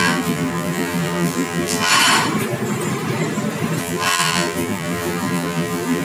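A woman breathing out hard on each repetition of a home workout exercise: three short breathy exhalations about two seconds apart, with near silence between them.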